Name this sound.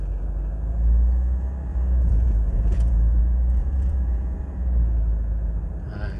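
car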